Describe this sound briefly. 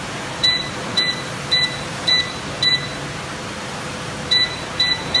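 Electric fireplace's control board beeping.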